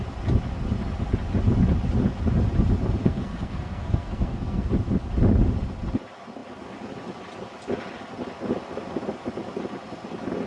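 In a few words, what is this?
wind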